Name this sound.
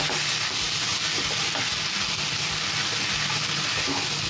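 frying food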